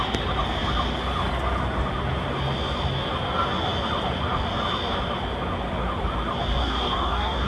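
Sirens wailing across a city, swelling and fading every few seconds over a dense, steady background noise.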